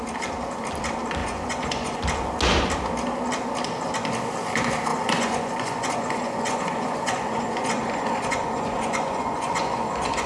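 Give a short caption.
A dancer's feet and body striking and stepping on a stage floor.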